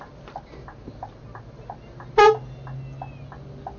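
Coach turn-signal indicator ticking in the cab, an even tick-tock alternating high and low about three times a second, over the low hum of the Scania K360iB coach's engine. About two and a half seconds in, one short, loud toot of the horn.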